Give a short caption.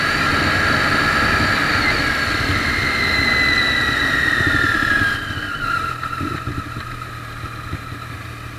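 Triumph Street Triple's inline three-cylinder engine pulling on the road: its pitch climbs through the revs and drops sharply at several gear changes.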